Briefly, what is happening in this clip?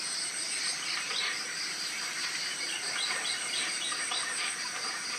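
Insects trilling in a steady, rapidly pulsing high-pitched chorus.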